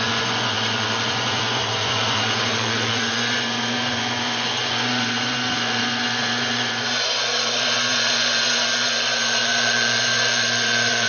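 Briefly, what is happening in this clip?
Electric angle grinder with a cutting disc running and cutting through a plastic drum, its motor whine shifting in pitch several times as the load changes.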